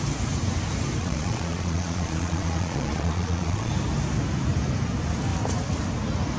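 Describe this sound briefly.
Steady low rumble of outdoor background noise, even in level throughout, with a few faint ticks.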